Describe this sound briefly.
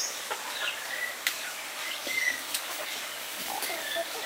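Betel leaves being picked by hand: scattered small snaps and rustles of stems and foliage, with chickens clucking faintly in the background.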